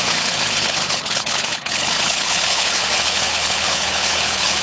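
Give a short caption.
Junkers Jumo 211 inverted V12 aero engine of a Junkers Ju 87 Stuka idling steadily on the ground.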